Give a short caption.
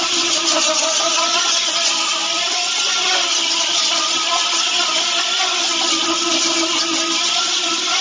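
Angle grinder with a sanding disc running under load against a wooden board, its motor whine wavering as it is pushed across the surface.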